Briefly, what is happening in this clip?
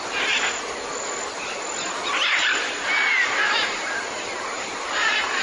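Birds calling and singing.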